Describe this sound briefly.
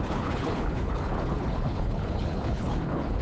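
Steady, deep rumbling of an earthquake, with debris crashing down as buildings shake and collapse.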